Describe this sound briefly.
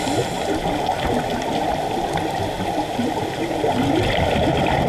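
Muffled underwater sound picked up through a waterproof camera housing.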